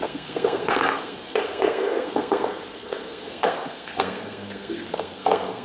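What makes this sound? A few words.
dog puzzle toy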